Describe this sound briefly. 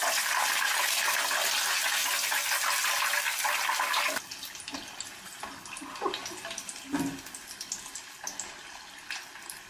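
Samosas deep-frying in a pan of hot oil.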